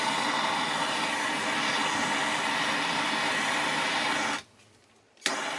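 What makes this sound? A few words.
gas torch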